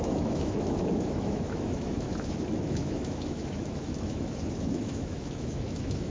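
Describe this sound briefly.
Steady heavy rain hissing.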